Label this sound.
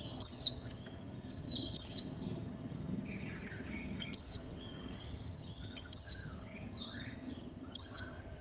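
white-eye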